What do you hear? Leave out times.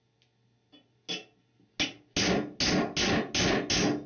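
Ball-peen hammer striking the stem of an engine intake valve used as a driver, tapping a new extension housing bushing into its bore in a Chrysler 46RE transmission's extension housing.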